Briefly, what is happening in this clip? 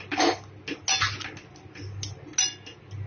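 Spatula scraping and knocking against a metal kadai while stirring a thick yogurt fish curry: a string of short, irregular strokes.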